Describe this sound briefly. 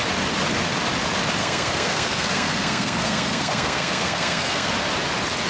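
Heavy hurricane rain and wind, a loud, steady rushing hiss.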